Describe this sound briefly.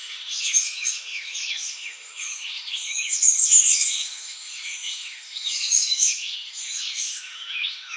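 A continuous chorus of many small birds chirping and singing over one another, all high-pitched, swelling and fading irregularly.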